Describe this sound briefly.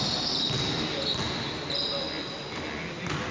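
Indoor basketball game: a ball bouncing on a hardwood court, sneakers squeaking in short high chirps, and players' indistinct shouts, all echoing in a large gym hall.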